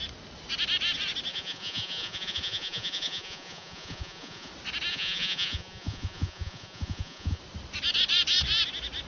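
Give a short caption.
Black-capped chickadee giving its chick-a-dee-dee-dee call.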